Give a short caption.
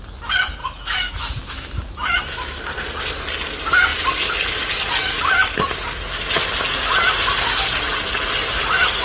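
Hot oil sizzling in a deep pot as floured chicken drumsticks are lowered in with tongs for deep-frying.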